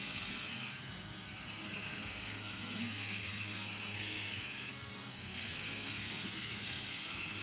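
CUT-40 inverter plasma cutter running idle: its cooling fan gives a steady hiss over a low hum, with a faint high whine that drifts slightly in pitch.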